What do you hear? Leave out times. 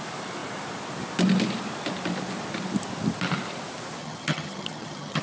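Basketball bouncing on asphalt: about half a dozen separate thuds at uneven intervals rather than a steady dribble.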